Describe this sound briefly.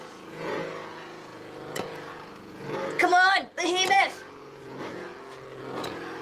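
Two Beyblade spinning tops whirring in a plastic stadium, a steady hum with a few sharp clicks as they knock together.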